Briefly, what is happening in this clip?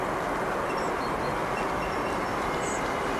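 Distant electric passenger train approaching on snow-covered track.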